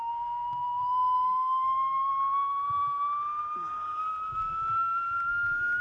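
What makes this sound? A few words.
whistle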